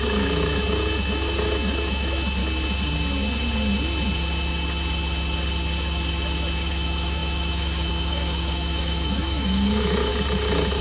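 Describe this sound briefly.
CNC milling machine cutting a connecting rod: its axis motors whine in tones that glide up and down as the table follows the toolpath.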